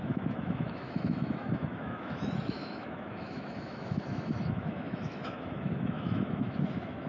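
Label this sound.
wind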